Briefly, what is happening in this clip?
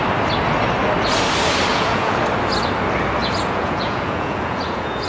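Outdoor city-park ambience: small birds chirping in short, repeated calls over a steady hum of distant traffic.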